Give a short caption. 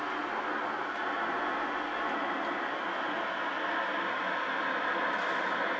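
Shortwave receiver hiss: band noise in an AM receiver's narrow audio passband.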